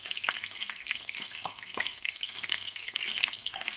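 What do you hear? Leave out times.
Vegetable oil sizzling in a skillet around cottage-cheese pancakes frying on medium heat: a steady hiss with many small crackling pops.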